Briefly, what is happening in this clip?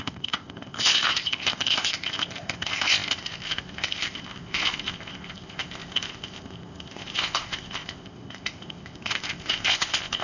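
Handling of toy packaging as the ties holding a Trackmaster toy train are pulled off: scattered clicks and crinkling rustles.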